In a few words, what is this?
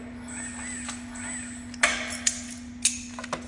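hydraulic press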